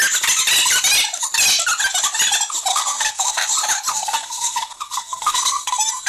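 Two kids screaming and shrieking, very loud and overloading the microphone, with some laughter mixed in. It starts abruptly.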